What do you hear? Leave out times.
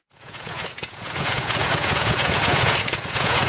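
Vintage stationary engines running, one after another in short cut-together clips.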